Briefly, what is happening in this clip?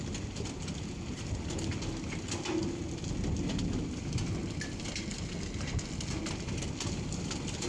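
Hail and rain falling hard on a concrete driveway and stone paving: a steady hiss dense with sharp ticks of hailstones striking the ground.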